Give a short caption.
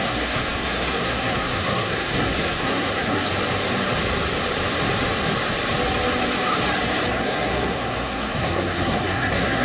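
Steady rushing roar of a fast, flood-swollen river: an even wash of noise with no pauses or separate events.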